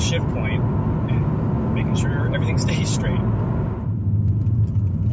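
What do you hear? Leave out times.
Cabin sound of a BMW F80 M3's twin-turbo S55 inline-six, fitted with upgraded Pure Turbos, cruising with a steady low drone under the road noise.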